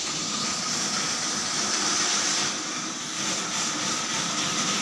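Electric coconut grating machine running steadily as coconut is grated, an even mechanical whir with a faint constant whine.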